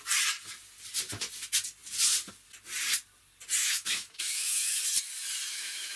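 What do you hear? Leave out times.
Benchtop jointer-planer running steadily.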